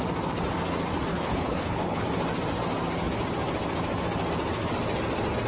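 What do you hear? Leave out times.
Multi-head computerized embroidery machine running, its needle bars stitching into velvet at a fast, steady rate: a continuous dense mechanical clatter over a steady low drone.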